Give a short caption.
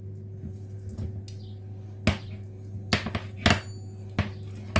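About ten sharp, irregular knocks and taps on a tiled kitchen counter as a rolled log of yeast dough is cut and twisted into pieces by hand.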